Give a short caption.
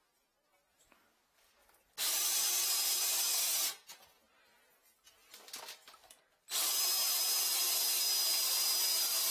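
Cordless drill spinning a flex-shaft drain cleaner in a clogged floor drain, a steady high motor whine.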